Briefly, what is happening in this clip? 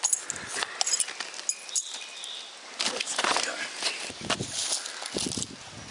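Irregular clicks and rustles of handling, with faint voice sounds mixed in.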